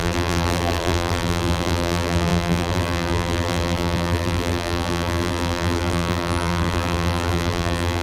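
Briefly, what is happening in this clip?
Freight cars of a mixed freight train rolling past close by: a steady, unbroken rumble of wheels on the rails, with faint steady high tones above it.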